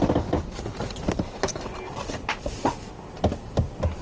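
Hard plastic trading-card holders in a plastic sleeve being handled on a desk: about seven short, sharp clicks and taps spread over the few seconds, with a brief voiced murmur at the very start.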